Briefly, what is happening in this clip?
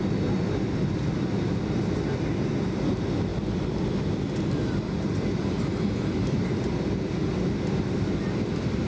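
Steady cabin noise inside a Boeing 737-500 airliner on its landing approach: the CFM56 jet engines running and air rushing past the fuselage, an even, low-pitched din at constant level.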